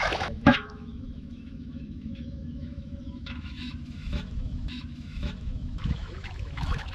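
A steady low rumble with a faint hum, after a single sharp knock about half a second in. Shallow water sloshes and splashes in the last second or two.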